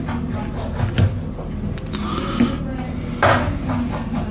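Small handling clicks and taps as a phone battery is lowered into the Xiaomi Mi8 Lite's frame and pressed into place. The loudest, sharpest click comes about three and a half seconds in.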